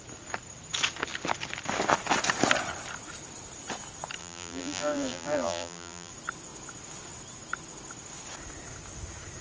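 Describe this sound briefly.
Steady high-pitched insect chirring outdoors.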